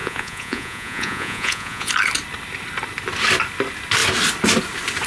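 Close-up chewing of a mouthful of chocolate-coated peanut, peanut butter and caramel snack bite: faint wet mouth clicks and crunches, with louder bursts of crunching about two seconds in and again over the last couple of seconds.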